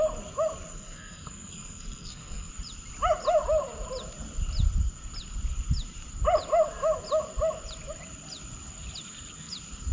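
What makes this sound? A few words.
animal call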